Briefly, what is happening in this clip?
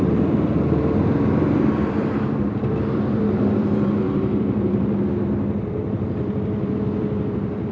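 Suzuki GSX-S150's single-cylinder four-stroke engine running at low speed.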